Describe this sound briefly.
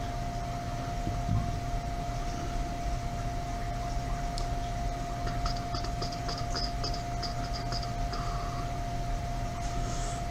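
Steady room tone.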